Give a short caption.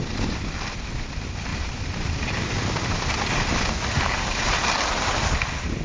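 Wind buffeting the microphone while skiing fast down a groomed run, with skis hissing and scraping over packed snow.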